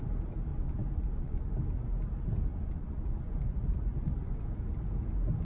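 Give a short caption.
Road and engine noise inside a car cruising at highway speed, a steady low rumble.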